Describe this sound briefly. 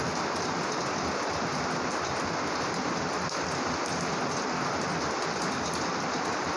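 Steady rain falling, with many sharp little ticks of single drops striking close by.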